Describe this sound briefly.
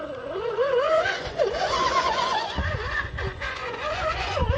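Electric motor and gearbox whine of an RGT EX86100 V2 RC crawler as it churns through mud and water. The pitch wavers up and down constantly with the throttle.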